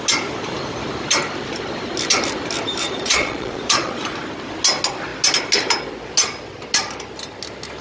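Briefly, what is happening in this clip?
Scaffold ratchet spanner working the nut of a steel scaffold coupler.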